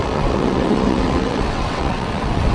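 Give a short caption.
Assault amphibious vehicles' engines running steadily.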